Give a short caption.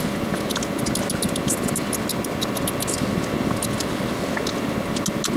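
Small scissors trimming away excess fabric after a tack-down stitch: scattered faint clicks and snips.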